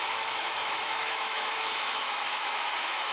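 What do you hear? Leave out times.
Handheld electric marble polisher running steadily with a constant whine, its polishing pad rubbing over a wet marble floor.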